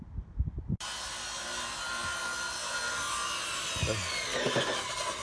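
A power tool running loudly, starting abruptly about a second in: a dense hiss with a whine that slides down in pitch over the last couple of seconds.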